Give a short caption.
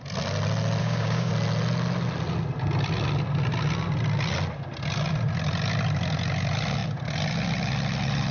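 Mega truck engine running and revving.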